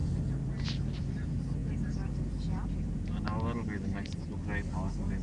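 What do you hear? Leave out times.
Steady low rumble of engine and tyre noise inside a moving car's cabin, with voices talking faintly in the background.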